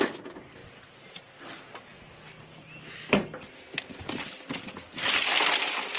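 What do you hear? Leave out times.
Gear being handled and moved about in the cramped camper: irregular knocks and clatter.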